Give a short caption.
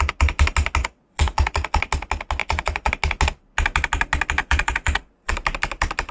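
Feker IK75 V3 gasket-mount mechanical keyboard, stock with its aluminium plate and lubed, filmed switches under OM-profile keycaps, being typed on fast. Keystrokes come in rapid runs separated by short breaks.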